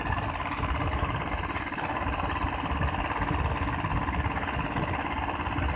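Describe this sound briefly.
Small inboard diesel engine of an outrigger fishing boat running steadily under way.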